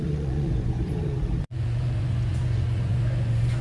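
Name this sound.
sports car engine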